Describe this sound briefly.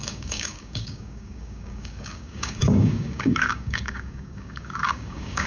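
Eggs cracked one after another on the rim of a glass mixing bowl.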